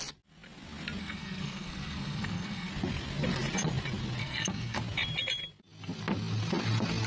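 Scattered light metallic clinks and taps as a welded steel pump housing and its shaft are handled, over a steady low hum. The sound drops out briefly twice.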